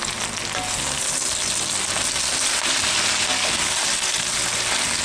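Fresh greens (kale, spinach and broccoli) sizzling in hot oil in an enamelled cast-iron Dutch oven as a wooden spoon stirs them. The sizzle grows stronger about a second in, with a few sharp clicks along the way.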